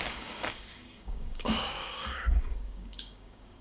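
Two sharp, noisy breaths from a person, a short one at the start and a longer one from just over a second in. A low thump about two and a half seconds in is the loudest sound.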